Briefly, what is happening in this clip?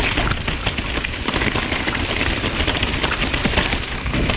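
Nukeproof Dissent 290 RS downhill mountain bike descending a rough dirt trail at speed: a steady rush of tyres on dirt and wind at the camera microphone, with frequent rattling and clattering of the bike over rocks and roots.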